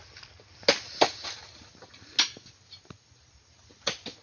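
Oil palm fruit bunches being loaded into a hanging scale's sling with a hooked pole, landing with sharp knocks: two close together about a second in, one near the middle and one near the end.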